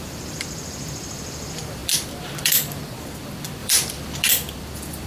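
Sharp metallic clicks of a Uberti Walker cap-and-ball revolver's action being worked, about five clicks in rough pairs, as the hammer is cocked and the cylinder turned. The action is being checked for a fragment of a fired percussion cap that may have dropped into it and be binding the cylinder.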